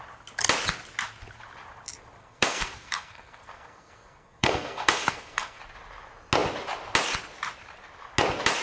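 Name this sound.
gunshot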